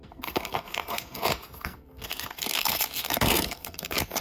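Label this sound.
plastic wrapper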